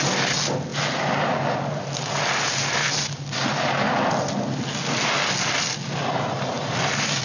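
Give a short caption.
Dry grey crushed concrete gravel and dust crumbled in the hands and poured back onto the pile, crunching and hissing.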